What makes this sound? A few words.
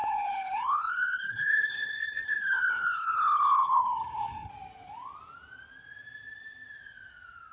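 siren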